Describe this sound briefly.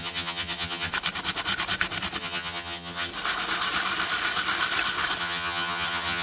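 A toothbrush scrubbing a small finned metal radiator part wet with vinegar, in quick, even back-and-forth strokes.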